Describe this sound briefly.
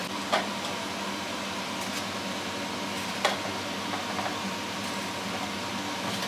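Steady mechanical hum.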